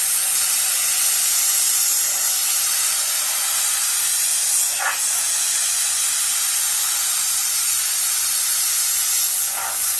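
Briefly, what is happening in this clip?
Pressure washer wand spraying a carpeted car floor mat.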